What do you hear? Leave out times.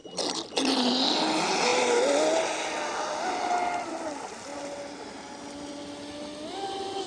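Traxxas Spartan RC catamaran's brushless electric motor whining as the boat runs across the water, its pitch rising and falling with the throttle, over a steady hiss.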